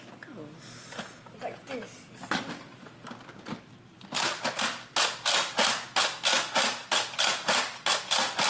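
Nerf N-Strike Elite Rampage pump-action blaster worked rapidly: a run of about twenty sharp plastic clacks, about four a second, starting halfway through and stopping just before the end.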